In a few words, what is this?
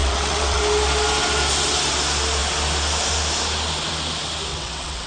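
diesel train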